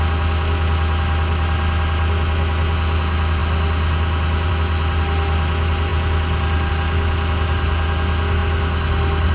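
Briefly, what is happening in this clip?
Flatbed tow truck's engine idling steadily: a constant low hum that stays the same throughout.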